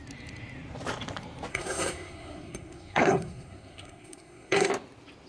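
Keys and a small metal keychain pocket knife being handled, giving a few light clicks and two sharper metallic clinks, the loudest about two and a half seconds in with a brief high ring.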